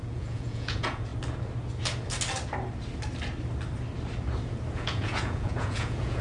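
Sheets of paper rustling and being shuffled close to a lectern microphone, in short scrapes and crackles, over a steady low electrical hum in the audio feed.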